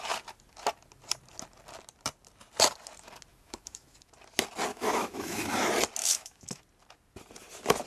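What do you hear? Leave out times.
Parcels being unboxed by hand.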